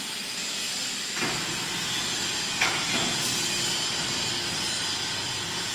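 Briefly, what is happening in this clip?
Welding positioner tilting its table under pendant control, its geared drive running in steady mechanical noise with scattered metallic knocks.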